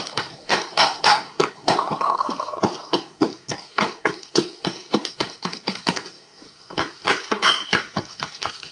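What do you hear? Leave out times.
Hands patting and pressing oiled dough thin against a wooden tray: a rapid, irregular run of sharp slaps and taps with a couple of short pauses.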